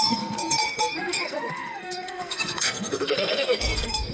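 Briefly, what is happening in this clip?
Goats bleating among a herd, with neck bells clanking and ringing.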